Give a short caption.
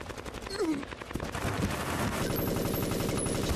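Heavy gunfire, with a machine gun firing rapid bursts among other shots.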